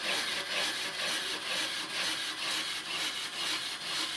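On-car brake lathe turning a brake rotor on the vehicle's hub, its cutting bits shaving the spinning rotor: a steady rasping hiss that pulses about three times a second.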